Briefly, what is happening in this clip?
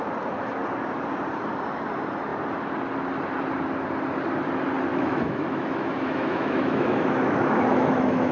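Jet airliner passing by.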